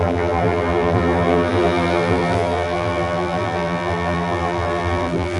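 Steady hum of cooling fans in a network equipment rack, starting abruptly a moment in, with several held tones over a noise bed; one of the tones drops out near the end.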